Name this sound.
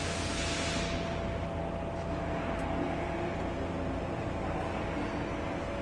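machinery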